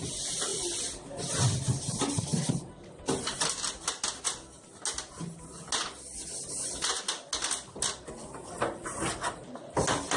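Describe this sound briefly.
Irregular clatter of light clicks, taps and knocks: items and fittings of a refrigerator being handled, moved and set down while it is cleaned out.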